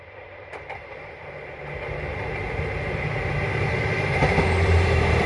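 Diesel train approaching: its engine rumble and rail noise grow steadily louder.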